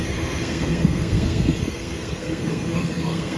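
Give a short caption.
A train on the move: a steady low drone with continuous rumbling noise from the rails.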